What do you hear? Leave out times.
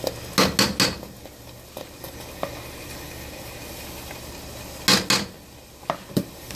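A cooking spoon stirring ground pumpkin seeds frying in oil in a nonstick frying pan, knocking and scraping against the pan.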